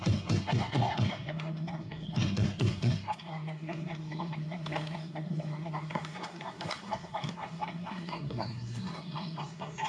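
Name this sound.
knocking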